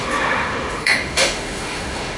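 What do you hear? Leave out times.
A toddler eating momo with her fingers: a scatter of short, sharp mouth clicks and lip smacks while she chews.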